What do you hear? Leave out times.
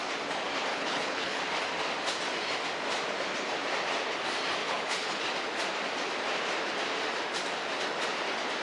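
R46 subway train with General Electric propulsion pulling out of the station and gathering speed.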